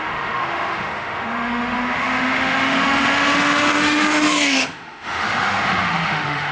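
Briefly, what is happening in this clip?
2011 BMW 135i's turbocharged inline-six through a Berk rear muffler delete, a very deep exhaust note, accelerating towards and past the listener.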